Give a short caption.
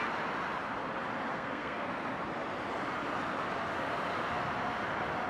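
Steady road traffic noise, an even rushing hiss of vehicles with no sudden events.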